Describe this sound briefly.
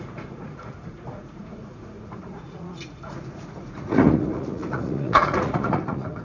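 Low chatter of spectators in a candlepin bowling alley.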